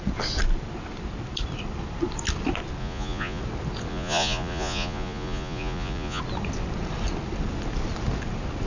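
Close-up eating sounds: a person chewing food, with short crisp crunches scattered irregularly through the chewing.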